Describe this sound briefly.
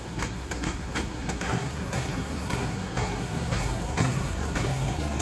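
Scag Tiger Cat II zero-turn mower engine running rough and uneven.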